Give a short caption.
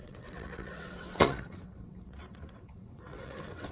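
Element Enduro Sendero RC crawler truck's electric motor and gear drivetrain whirring as it crawls slowly over rocks.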